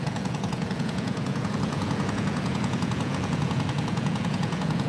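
A pack of racing karts with single-cylinder four-stroke clone engines running at full throttle, a steady, rapid rattling drone. The karts are under green-flag racing in an indoor arena.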